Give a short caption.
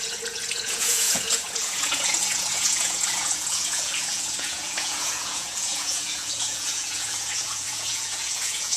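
Steady stream of water splashing into a tank as it is being filled.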